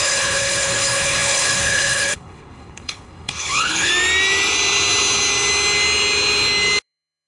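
Handheld rechargeable mini vacuum cleaner's motor running with a steady whine, which cuts off about two seconds in. After two clicks it spins up again with a rising whine, runs steadily at a slightly different pitch, and stops suddenly near the end.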